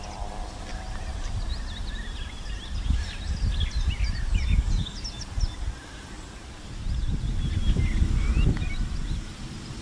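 Wind buffeting the microphone in irregular gusts, with small birds chirping faintly in the background.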